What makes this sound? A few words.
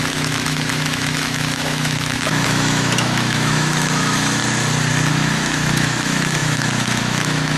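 engine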